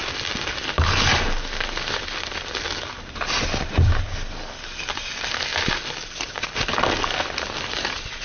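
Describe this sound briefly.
Hands squeezing and crumbling soft reformed Chalkness Monster gym chalk, powder and chunks, in a bowl: soft crunching and crackling that comes in several louder bursts. Underneath runs a steady rain background.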